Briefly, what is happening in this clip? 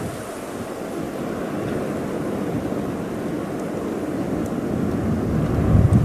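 Blizzard wind blowing steadily, with several gusts buffeting the microphone as low rumbles, and a few faint clicks.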